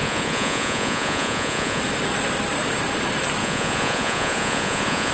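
Steady rushing turbine noise from a parked jet airliner on the apron, with a thin high whine held throughout.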